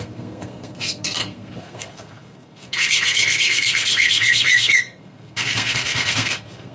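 Small 3D-printed PLA parts rubbed back and forth on a sheet of sandpaper: quick scratchy sanding strokes for about two seconds starting about two and a half seconds in, then again for about a second after a short pause.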